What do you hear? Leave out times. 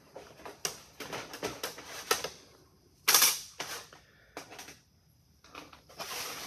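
Aviation snips cutting 26-gauge galvanized sheet steel: a run of short, crisp snipping clicks as the blades are squeezed and pushed forward along the cut.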